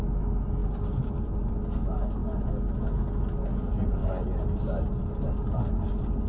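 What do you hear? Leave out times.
Interior of a Class 444 Desiro electric multiple unit running along the line: a steady low rumble of wheels on rail, with a steady hum from the train's traction equipment.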